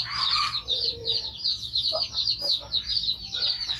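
High-pitched chirping repeating rapidly, about six pulses a second and without a break, with a short lower call about half a second in.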